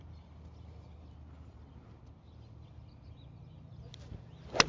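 A golf driver striking a ball off the mat in a full swing: one sharp, loud crack of impact near the end, after a few seconds of faint quiet.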